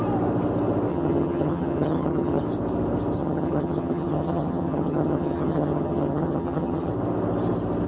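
Commercial fishing boat's engine running at a steady, even drone.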